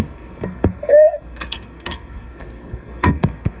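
Handling noise of a phone held close: a few sharp taps and knocks of a hand and long fingernail against it, two near the start and two close together near the end. There is a brief vocal sound about a second in.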